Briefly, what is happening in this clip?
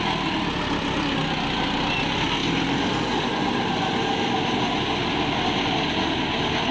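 Mahindra Arjun 605 tractor's diesel engine running steadily under load as it drives a super seeder, whose rotary tiller chops paddy stubble and works the soil.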